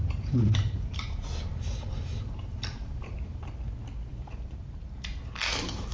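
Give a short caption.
Mouth sounds of someone eating.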